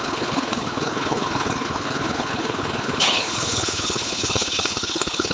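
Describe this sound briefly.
Engine-driven homemade circular sawbench (srekel saw) running steadily, its blade ripping mahogany boards.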